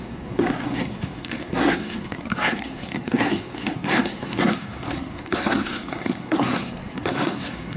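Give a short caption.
Fried potato fries being tossed and turned on a wooden board with a fork and a wooden utensil.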